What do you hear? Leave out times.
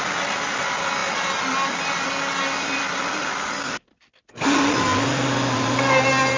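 Router on the PantoRouter running with a flush-trim bit, trimming the drilled MDF holes flush with the plywood holes behind them.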